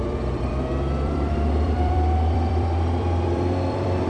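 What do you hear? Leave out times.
Car driving with a whining gearbox, heard from inside the cabin.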